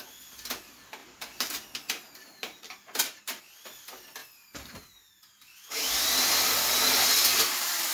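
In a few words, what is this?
drill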